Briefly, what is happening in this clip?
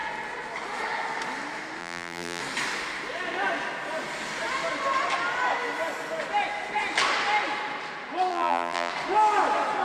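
Ice hockey game in progress: players' and spectators' voices calling and chattering over the play, with scattered sharp knocks of puck and sticks against the boards and ice.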